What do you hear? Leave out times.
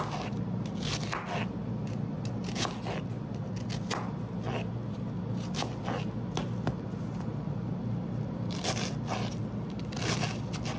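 Kitchen knife dicing vegetables on a cutting board: a run of quick, light taps.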